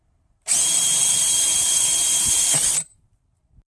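Handheld power drill with a 3/8-inch bit boring into PVC pool pipe, running at a steady whine for a little over two seconds; it starts abruptly about half a second in and cuts off suddenly.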